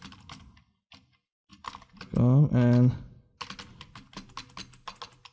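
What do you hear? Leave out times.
Typing on a computer keyboard: two runs of quick keystrokes.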